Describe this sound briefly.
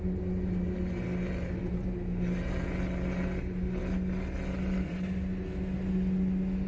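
Remapped Land Rover Discovery TD5 five-cylinder turbodiesel pulling under acceleration, heard from inside the cabin over a steady drone.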